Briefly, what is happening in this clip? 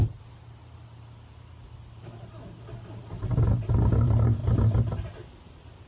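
Volkswagen Golf Mk4 diesel engine cold-started in the snow.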